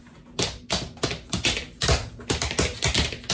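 Homemade coin taps, coins duct-taped to the soles of Converse sneakers, tapping on a thin Masonite board: quick, irregular clicks that start about half a second in.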